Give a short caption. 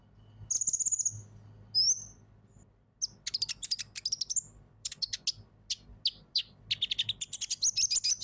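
Male van Hasselt's sunbird (kolibri ninja) singing: a rapid run of very high, thin trills and twitters, phrase after phrase with only short pauses.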